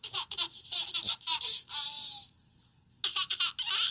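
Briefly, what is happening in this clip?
A baby laughing in high-pitched giggling bursts, played through a laptop's speakers, in two bouts with a short pause between them.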